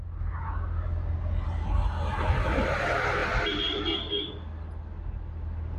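A road vehicle passing by: its tyre and engine noise swells over about three seconds, then fades, over a steady low rumble.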